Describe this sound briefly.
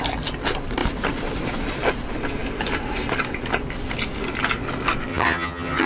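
A person chewing and smacking mouthfuls of soy-marinated raw salmon and rice close to a microphone, in clusters of mouth noises with quieter pauses between.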